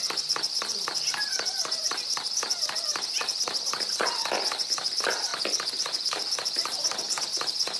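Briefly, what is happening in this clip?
Jump rope doing fast double-unders on a tennis court.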